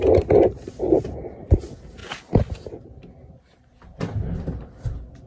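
A baby's short vocal sounds at the start, then knocks and handling noise as the phone is set down, with one sharp knock about two and a half seconds in, and rustling of a cardboard box near the end.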